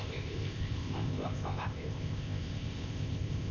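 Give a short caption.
Deep, steady bass from the subwoofer stacks of a Tanpa Batas Audio 'sound horeg' system during a sound check, with men talking close by.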